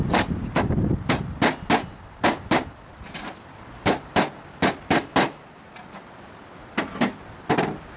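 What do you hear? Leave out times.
Claw hammer striking a pressure-treated pine block: quick runs of sharp knocks, separated by short pauses.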